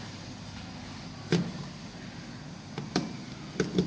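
Plastic magnetic contactors and a screwdriver being handled on a bench: a sharp knock about one and a half seconds in, then three or four quick clicks near the end, over a steady background hum.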